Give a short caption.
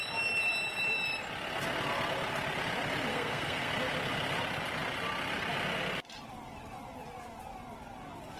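Busy street noise: many voices talking at once and vehicle engines.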